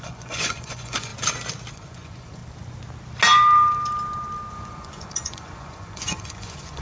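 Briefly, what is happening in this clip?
Metal clinking and knocking as camp cookware and the metal fire grate are handled.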